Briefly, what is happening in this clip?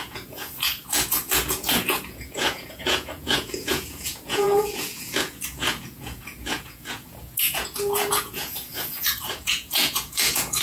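A person chewing a mouthful of beef curry and rice up close, with irregular wet mouth smacks and clicks.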